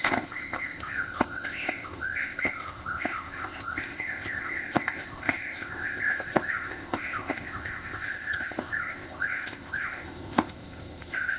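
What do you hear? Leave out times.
Birds calling in long runs of short repeated notes over a steady high-pitched insect drone, with scattered sharp taps of a knife on a wooden chopping block as shallots are sliced.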